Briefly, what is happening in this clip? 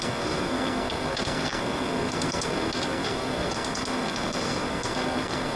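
Computer keyboard keys and mouse buttons clicking sparsely and irregularly, one or two light taps at a time, over a faint steady hum.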